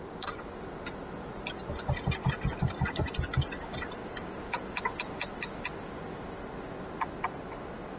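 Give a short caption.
A paintbrush and painting gear being handled, making small knocks and clicks over a steady hiss: a quick run of about a dozen soft knocks with low thuds.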